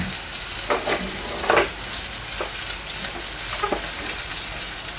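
Whole fish sizzling as it fries in oil in a pan, a steady hiss, with a few short clicks and scrapes as a metal utensil touches the pan to turn it.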